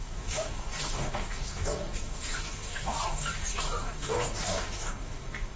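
Liquid gurgling and dripping: a quick run of small watery plops and bubbling sounds over a low steady hum.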